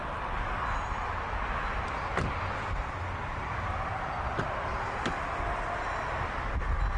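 A few sharp clicks from a 2017 Lifan X60's doors being handled, its front passenger door opened by the handle about halfway through, over a steady low outdoor rumble.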